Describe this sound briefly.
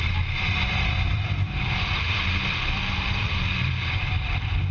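Mitsubishi Evo's turbocharged four-cylinder engine running hard under acceleration on an autocross run.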